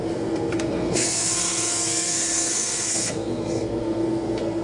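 Cordless drill-driver runs for about two seconds, spinning up and then holding speed as it backs out a screw from the old condenser fan motor's mounting bracket. A steady hum runs underneath, with a few small handling clicks.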